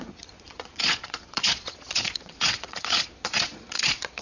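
Hand pepper grinder being twisted over a dish of boiled potatoes, grinding black pepper: a gritty crackle with each turn, about two to three turns a second, starting about a second in.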